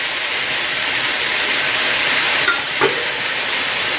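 Beef and mixed vegetables in spicy soybean paste sizzling steadily in a hot wok as they fry down before the stock goes in, with a brief knock about three seconds in.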